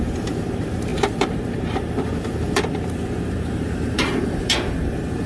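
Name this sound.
tongs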